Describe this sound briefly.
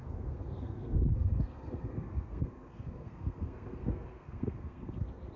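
Wind buffeting the microphone in uneven low rumbles.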